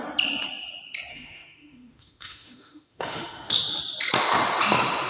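Badminton doubles rally: racket strikes on the shuttlecock and court shoes squeaking on the floor, with a louder, noisy stretch a little past four seconds in.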